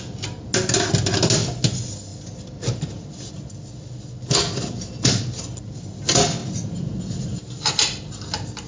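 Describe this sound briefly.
Irregular metal clicks, clanks and knocks of a desktop computer's sheet-steel case parts being handled and fitted together, among them the drive cage holding a hard drive, over a low steady hum.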